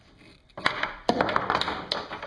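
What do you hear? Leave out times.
A toy knife chopping and knocking a toy vegetable on a toy cutting board: scattered sharp clacks.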